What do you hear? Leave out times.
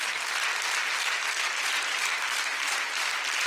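Theatre audience applauding a folk dance ensemble.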